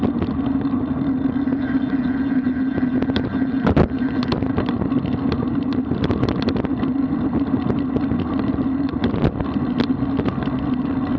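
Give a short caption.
Road bicycle riding at speed: steady wind rushing over the microphone and tyre noise from the road, with a constant low hum and frequent small clicks and rattles.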